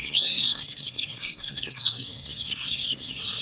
Higham Saltings, Gravesend, UK - Skylarks on Higham Saltings
Skylarks, flies, frogs, and general atmosphere on Higham Saltings, Kent, UK.
South East England, England, United Kingdom, 12 June 2021